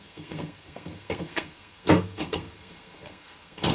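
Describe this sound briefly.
Black metal wire storage baskets clinking and knocking as they are handled and held up against a wall, in scattered short clatters and knocks.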